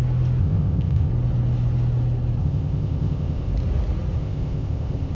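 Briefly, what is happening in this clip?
Steady low drone of a car's engine and tyres heard from inside the cabin on a wet road.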